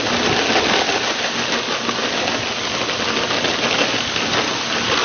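Cauliflower rice, onion and garlic sizzling steadily on a hot homemade griddle as peas and carrots are poured onto it.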